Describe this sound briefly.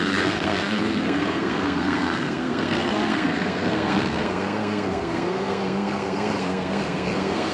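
Motocross bike engines revving on a dirt track. Their pitch rises and falls as the throttle opens and closes.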